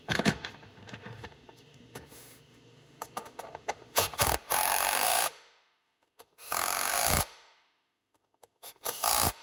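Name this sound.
impact gun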